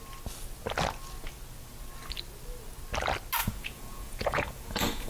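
Drinking from a plastic water bottle: swallowing and wet mouth and lip sounds, picked up close by a clip-on microphone. There are a few soft clicks, and a sharp click a little before the end.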